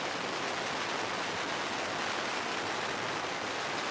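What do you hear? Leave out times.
Strings of firecrackers going off in a continuous, dense crackle of rapid bangs that blend into one another.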